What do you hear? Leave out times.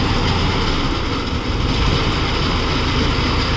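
Tractor-driven round baler running, its chain-and-sprocket drive and rollers clattering steadily over the tractor engine's drone.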